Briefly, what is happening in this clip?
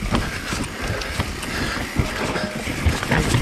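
Mountain bike rattling over a rough, rooty trail: a run of clicks and knocks from the tyres and frame hitting roots and stones, over a low rumble.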